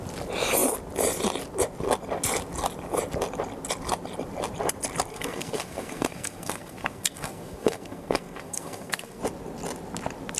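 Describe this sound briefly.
Close-miked chewing of Thai papaya salad (som tam) and crisp raw greens: a dense run of small wet clicks and crunches.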